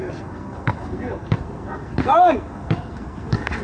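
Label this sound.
basketball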